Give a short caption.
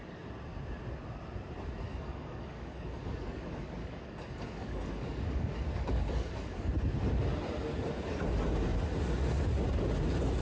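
A JR Central 315 series electric train running past at close range.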